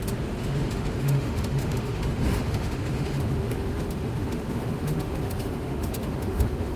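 Rain falling onto a puddled paved surface: a steady wash with scattered small drip clicks over a low steady rumble.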